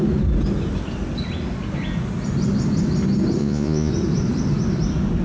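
Low, steady rumble of a Boeing 737-9's CFM LEAP-1B jet engines, distant as the airliner flies away. Birds chirp over it: a few short chirps, then a fast run of high chirps from about two and a half seconds in.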